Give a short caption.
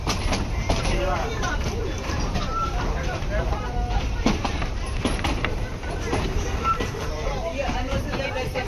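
Indistinct passenger chatter over the steady low rumble of a train carriage running along the track.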